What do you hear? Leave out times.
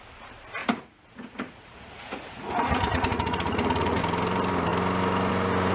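Rain hissing steadily.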